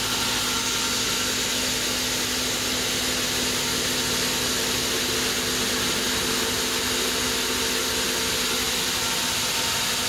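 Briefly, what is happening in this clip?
Large water-cooled diamond disc block saw running steadily through a granite block: a continuous loud grinding hiss with a steady hum under it.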